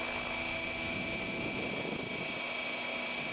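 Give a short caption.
Electric radio-controlled helicopter (a stretched Align T-Rex 600 on 12S batteries) heard from a camera mounted beneath it.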